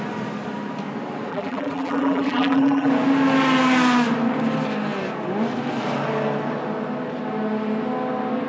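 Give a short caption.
Toyota Alphard and Vellfire minivans rolling past at low speed, their engines and exhausts running.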